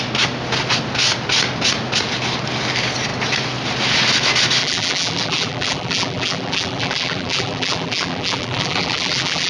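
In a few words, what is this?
sandpaper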